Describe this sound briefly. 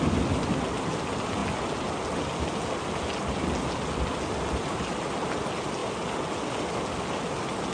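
Steady rain falling.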